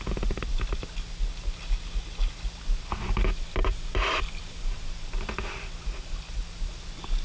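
Air bubbling up from an aeration (oxygen) hose into a fish pen, a low rumbling gurgle of water. A quick run of knocks and clatters comes about halfway through.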